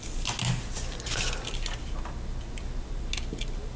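A few light, sharp clicks and taps from fingers handling a small die-cast Hot Wheels toy car, the clearest about half a second in.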